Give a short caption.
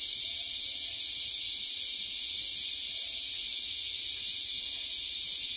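Steady, loud, high-pitched insect chorus, an even shrill hiss with no pauses.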